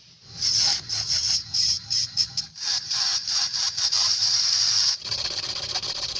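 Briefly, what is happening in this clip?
A metal hand file rasping across a small piece of translucent plastic cut from a gas lighter, held on a wooden block. It starts with short, separate, loud strokes.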